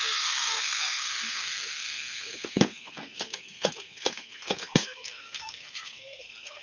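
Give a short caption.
Corded electric drill boring into aluminium square tubing in three long runs, its whine sliding up and down as the bit bites.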